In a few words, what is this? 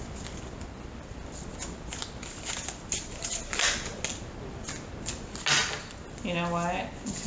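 playing cards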